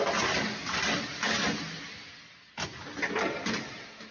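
Steel tie-down chain rattling and clanking against a metal chain box as one end is hung on a hook and the rest is let fall in a heap onto the box's floor. A long clatter dies away over the first second and a half, then a second burst of clanks comes about three seconds in.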